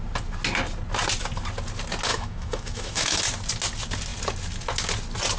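Plastic shrink wrap being slit with a box cutter and pulled off a cardboard trading-card box, crinkling and tearing in short crackly bursts that are densest midway. Near the end come a couple of sharp clicks as the box is handled.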